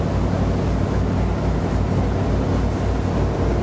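Tour boat's inboard engine running steadily under way, a low hum with a regular throb.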